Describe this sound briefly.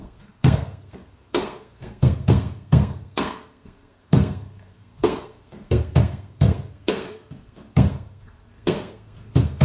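A cajón played by hand in the slow tientos compás, in a funkier, more rock-like variation. Deep bass strokes are mixed with sharper snare slaps in an uneven, repeating rhythm.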